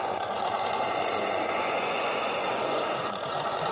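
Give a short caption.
Simulated diesel engine sound from a radio-controlled Volvo L250 G wheel loader's sound module, running steadily under load, mixed with the whir of its hydraulic pump as the arm lifts and tips the bucket.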